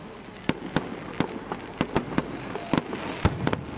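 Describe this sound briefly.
Fireworks going off in quick, irregular succession.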